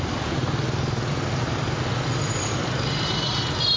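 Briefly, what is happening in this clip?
Street traffic dominated by small motorbikes and scooters, a steady low engine hum and road noise.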